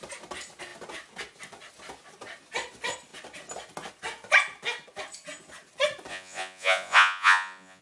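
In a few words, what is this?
dog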